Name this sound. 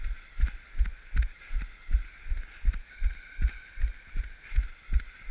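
footsteps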